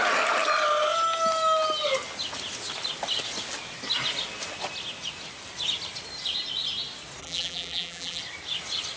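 A rooster crowing once, a long held call that drops off at its end about two seconds in, followed by small birds chirping.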